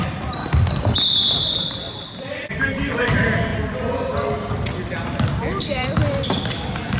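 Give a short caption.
A basketball being dribbled on a hardwood gym floor, repeated bounces echoing in a large hall.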